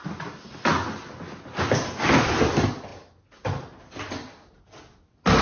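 A red hard plastic tool case being slid out of its cardboard box, a rough scraping rustle, then a few light clicks and one sharp knock near the end as the case is handled on the wooden bench.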